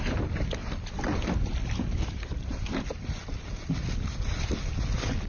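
Wind rumbling on the microphone aboard a small fishing boat, with irregular knocks and rattles from the longline and gear being handled over the side.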